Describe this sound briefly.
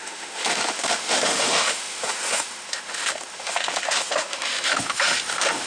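Handling noise in a car cabin: rustling and irregular light clicks and knocks as the handheld camera is moved around the dashboard and steering wheel.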